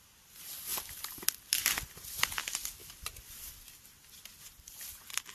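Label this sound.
shovel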